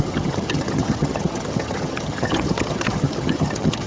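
Light rain: individual raindrops landing close by as irregular sharp ticks, several a second, over a faint steady hiss.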